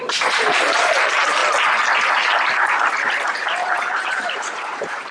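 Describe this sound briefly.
Audience applauding.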